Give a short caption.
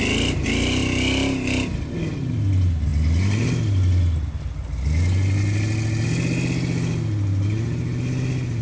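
Lifted pickup truck's engine revving up and down under load on a snowy hill climb.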